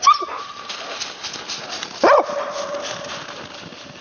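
Two short, loud animal calls about two seconds apart; the second drops in pitch and trails off in a lingering tone.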